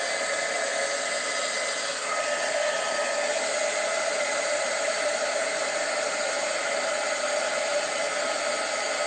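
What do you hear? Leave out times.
Embossing heat tool switched on and blowing hot air steadily, a fan rush with a thin whine, melting embossing powder on a stamped paper label.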